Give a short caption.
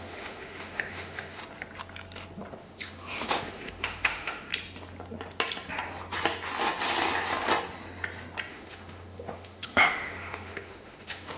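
Wooden chopsticks scraping and clicking against a stainless-steel bowl as rice and beef tendon are shovelled into the mouth, with chewing.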